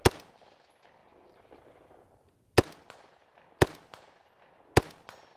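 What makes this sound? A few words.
rifle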